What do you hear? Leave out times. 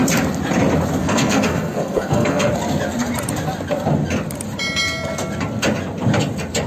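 HMT tractor's diesel engine running, with rattling and clanking from the empty tipping trolley as its body comes down and the rig moves off.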